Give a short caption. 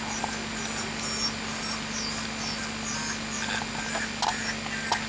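A piezo disc on the bottom of a paper cup, driven by an LM386 amplifier, plays audio very weakly: only thin, tinny, high-pitched fragments are heard over a steady low hum. The cup does little to make it louder.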